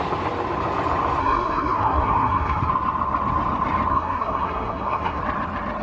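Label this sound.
train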